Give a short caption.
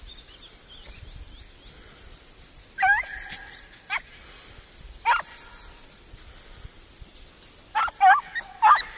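A pack of hare hounds giving tongue while working a hare's scent.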